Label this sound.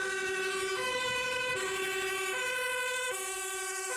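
siren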